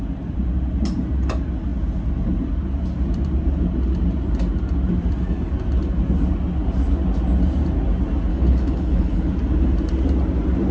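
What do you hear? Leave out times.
Tram running along its rails: a steady low rumble, with a few sharp clicks now and then.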